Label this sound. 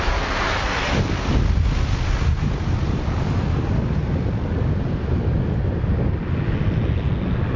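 floatplane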